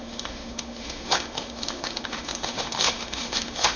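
Foil wrapper of a Panini trading-card pack crinkling as it is torn open by hand, in short irregular crackles. A faint steady hum sits underneath.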